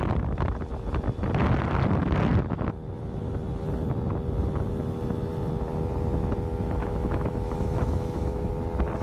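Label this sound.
vehicle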